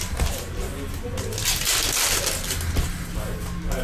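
Foil wrappers of Panini Hoops basketball card packs crinkling as hands handle them, with one louder rustle about two seconds in.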